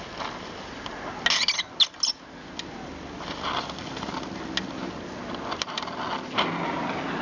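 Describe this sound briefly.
Oxyacetylene welding torch flame hissing steadily as it welds the car's steel sill (running board), with scattered crackles and pops from the molten weld.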